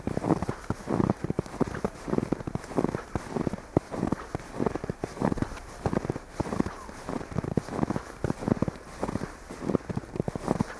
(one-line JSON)
{"title": "Isabellaland, Den Haag, Nederland - snowwalk The Hague", "date": "2010-12-17 14:38:00", "latitude": "52.10", "longitude": "4.37", "altitude": "1", "timezone": "Europe/Amsterdam"}